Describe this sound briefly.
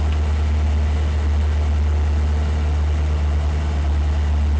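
Engine and road rumble heard from inside a moving vehicle: a steady, loud, deep drone.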